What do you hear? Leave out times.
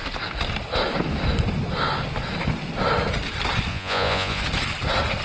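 Wind noise on the microphone mixed with tyre and frame noise from a mountain bike riding fast down a dirt enduro trail.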